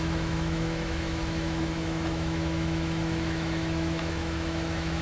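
Steady electrical hum with a couple of constant tones over faint hiss: room tone. One faint click a little over four seconds in.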